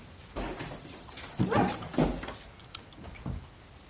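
A few short wordless voice sounds from a person, emotional reactions rising and falling in pitch, about halfway through, followed by a couple of faint knocks.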